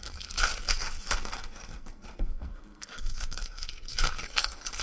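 Foil trading-card pack wrappers being torn open and crinkled by hand, in several irregular bursts of rustling.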